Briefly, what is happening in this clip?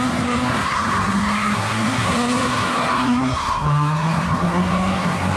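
Mazda RX-7 Turbo's 13B twin-rotor rotary engine revving up and dropping back over and over while its rear tyres squeal steadily in a sideways spin.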